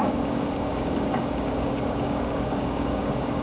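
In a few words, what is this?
dishes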